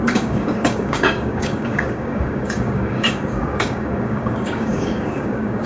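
Chopsticks and a spoon clicking against ceramic rice bowls while eating: scattered light clicks, the sharpest about three seconds in.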